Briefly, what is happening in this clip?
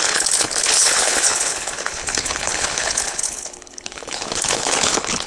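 Crinkling foil packaging being handled in repeated bursts, with short pauses between handfuls.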